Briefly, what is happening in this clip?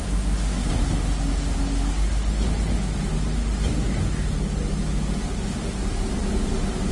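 Harbour ferry's engine running steadily under way, a low rumble with a few steady hum tones, mixed with wind rumble on the microphone.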